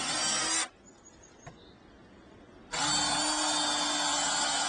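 Power drill drilling screw holes for a door hinge shield. It runs at a steady pitch, stops just under a second in, and starts again about two seconds later.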